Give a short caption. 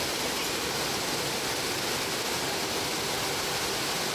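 Water vortex fountain: a spiralling column of water pours down from a ceiling bowl and splashes into the pool below. It makes a steady, loud rush of falling water.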